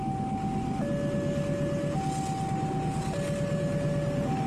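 Railway level-crossing warning alarm sounding a steady two-tone high-low pattern, each tone about a second long, over the low rumble of a passing diesel train.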